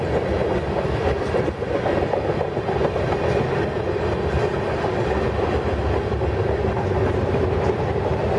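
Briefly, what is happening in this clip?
Freight cars (boxcars and tank cars) rolling past: a steady rumble and clatter of steel wheels on the rails.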